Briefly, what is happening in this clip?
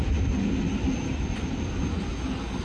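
Appenzeller Bahnen metre-gauge Walzer train with added coaches pulling out and rolling past close by, wheels rumbling on the rails.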